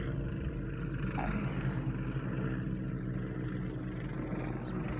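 Airplane flying overhead, a steady drone with a low rumble.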